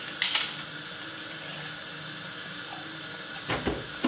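A steady low machine hum, like a small electric motor running, with a short sharp clink about half a second in and a couple of knocks near the end.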